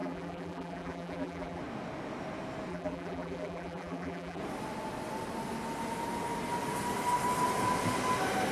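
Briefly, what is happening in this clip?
EN77 electric multiple unit running along the platform. Its traction gear whines in several steady tones that drift slowly in pitch over the rumble of its wheels on the rails.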